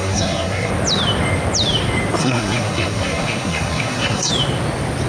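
A songbird calling: four sharp whistles that slide quickly downward, with a quick run of about eight short notes in the middle. A steady low rumble of distant traffic or wind lies underneath.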